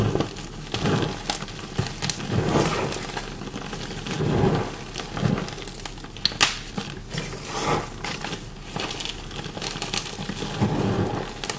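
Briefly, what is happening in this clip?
Dyed chalk blocks being bitten and chewed: irregular sharp crunches and crackles, with duller chewing thuds between them. The dye has made this chalk crunchy.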